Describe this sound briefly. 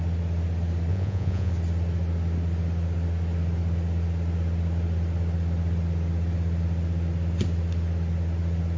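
Steady low mechanical hum of kitchen machinery. A few scattered knocks of a cleaver cutting a potato on a plastic cutting board sound over it.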